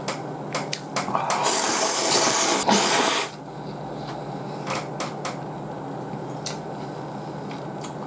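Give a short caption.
Someone eating ramen.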